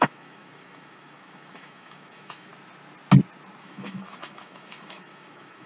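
Hands handling trading cards and boxes on a tabletop: a sharp click just after the start, a heavier knock a little over three seconds in, then a second of light clicks and rustles.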